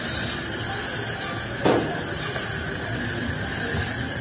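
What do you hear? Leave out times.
Insects chirping.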